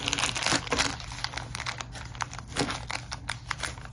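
Thin plastic packaging crinkling as it is handled: a dense run of crackles in the first second, then scattered crackles.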